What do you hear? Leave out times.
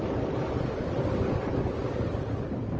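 Road traffic and engine noise with wind buffeting the microphone.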